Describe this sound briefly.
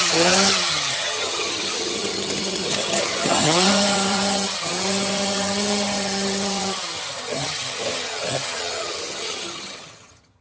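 Stihl MS 260 two-stroke chainsaw starting straight away.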